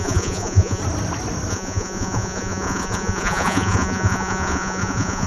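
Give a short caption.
Steady high-pitched insect chorus beside a stream, with scattered faint clicks and knocks.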